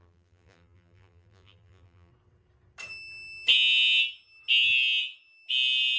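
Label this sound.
fire alarm horn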